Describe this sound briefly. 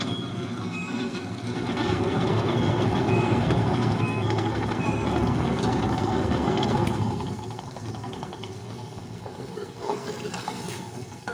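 Beef and potato curry sizzling and bubbling in an aluminium pot while a metal spoon stirs and scrapes through it, at the stage of frying the masala down with a little water.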